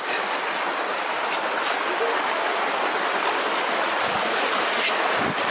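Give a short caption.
River water rushing steadily, a constant noise of flowing water, with faint voices in the background now and then.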